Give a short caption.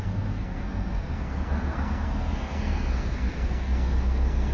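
City road traffic.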